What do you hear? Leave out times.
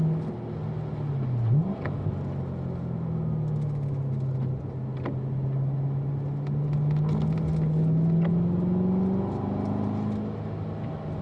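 Chevrolet Corvette Grand Sport's 6.2-litre V8 driven through corners and heard from inside the cabin, its note rising and falling with the throttle.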